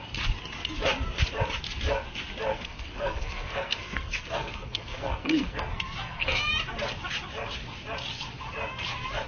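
Chickens clucking in short repeated notes, with a brief higher call about six and a half seconds in.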